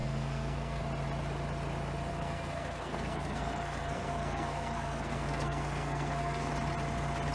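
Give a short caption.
Compact tracked trencher running steadily as its digging chain cuts a trench through soil, with a thin steady whine over the engine.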